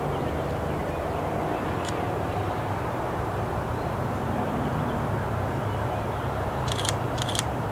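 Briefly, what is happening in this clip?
Diesel locomotive running with a steady low engine drone, as a train works along the line.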